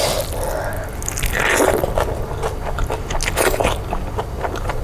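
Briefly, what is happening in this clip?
Close-up eating sounds: a mouthful of rice and chicken curry being chewed, with many short wet smacks and clicks of the lips and mouth, and the squish of fingers working curried rice.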